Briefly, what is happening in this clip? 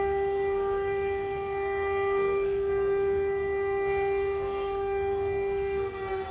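Air raid siren wailing over the city, holding one steady pitch with its overtones.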